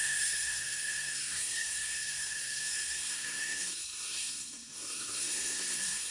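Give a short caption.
Electric drill fitted with a wire brush running in two long stretches, scrubbing rust and old paint off a cast-iron vise body.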